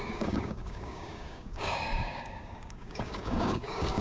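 A man breathing hard in gasps and sighs, out of breath with excitement, over a low rumble with a few knocks.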